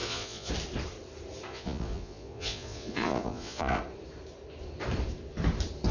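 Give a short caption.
Kitchenware being handled on a counter: a few separate knocks and clunks.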